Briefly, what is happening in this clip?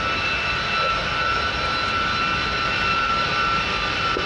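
Jet engine noise.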